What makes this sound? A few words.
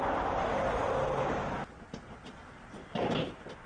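bumper cover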